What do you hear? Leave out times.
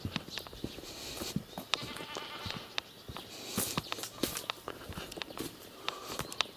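Footsteps and small knocks of someone walking over dry grass.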